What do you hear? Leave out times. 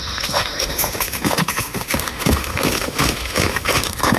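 Horses' hooves clip-clopping, a string of irregular hoof strikes as several horses move along.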